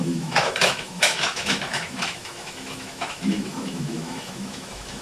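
Crinkling and crackling of a plastic spice packet being handled and opened, a scatter of sharp crackles over the first two seconds or so, quieter after.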